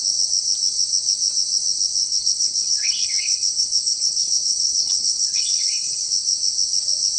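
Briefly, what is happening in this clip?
Steady, high-pitched insect chorus with a fast pulsing trill, with about five short bird calls scattered over it.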